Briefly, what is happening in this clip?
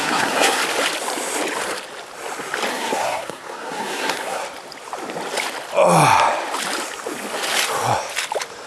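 Creek water rushing and splashing around bare feet as a person wades across a shallow rocky stream.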